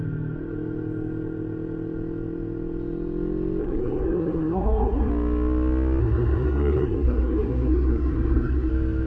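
Kawasaki Ninja 250 FI parallel-twin engine under acceleration, heard from the rider's seat. The revs climb steadily for about six seconds, dip sharply once near the three-quarter mark as it shifts up a gear, then run steady.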